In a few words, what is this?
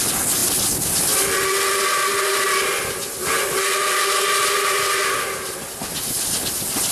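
steam whistle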